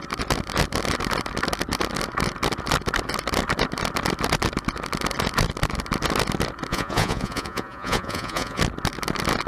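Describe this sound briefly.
Bicycle riding along a rough tarmac path, picked up by a camera mounted on the bike: steady tyre and road noise with constant fast rattling and clicking.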